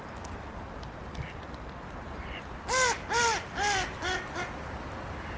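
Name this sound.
crow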